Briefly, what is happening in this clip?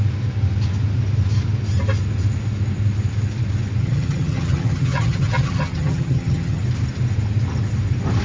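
A bus's engine and road noise heard from inside the moving bus: a steady low rumble, with a few brief hissing swells.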